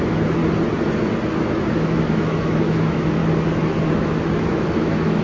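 Steady rumble with a constant low hum inside an R142-family New York subway car.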